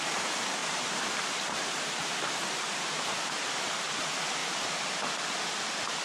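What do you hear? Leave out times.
Creek water rushing over rocks, a steady, even hiss, with a few faint, irregular clicks of footsteps on loose river stones.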